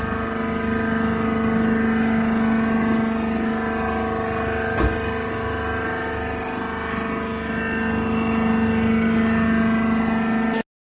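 Steady hum of a rice husk hydraulic baler's motor and pump running, with a single click about five seconds in. The sound cuts out briefly near the end.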